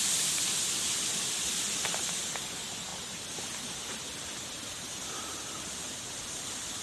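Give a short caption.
Steady rushing hiss of water falling down a partly frozen waterfall.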